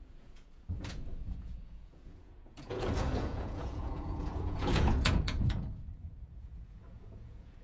Universita deligi Studi, Milan, miniature elevator
a ride with a very small elevator, max 2 people could fit in there, i went up to the 2nd floor and back down
Milan, Italy